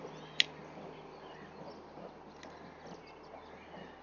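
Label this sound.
lighter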